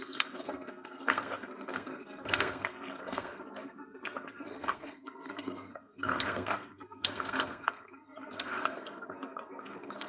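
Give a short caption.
Mussel shells clattering and scraping against each other and the pan as a wooden spatula stirs them through simmering broth.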